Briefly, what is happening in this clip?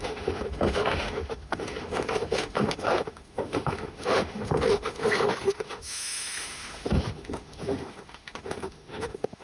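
Dried wallpaper paste crackling as jute cord comes away from the inflatable ball inside a cord lampshade sphere, in irregular small cracks and rustles.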